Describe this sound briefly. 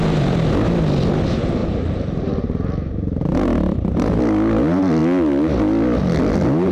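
Motocross dirt bike engine heard loud and close from on the bike.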